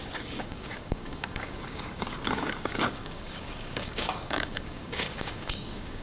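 Handling noise from a small plastic object: a scattered string of sharp clicks and short crinkling rustles, with no motor running.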